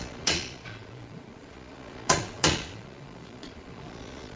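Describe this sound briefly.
Hammer strikes on a metal part held in a bench vise.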